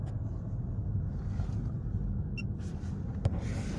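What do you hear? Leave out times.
Cabin sound of a Lexus RX350 driving on a wet road: a steady low drone of engine and tyres with tyre hiss, and a few faint clicks.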